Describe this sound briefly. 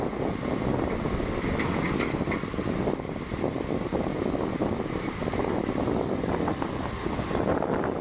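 Steady loud rush of a fast-flowing flooded river.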